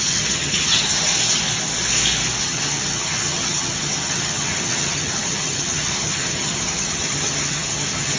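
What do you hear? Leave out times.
Water running steadily from a handheld shower head.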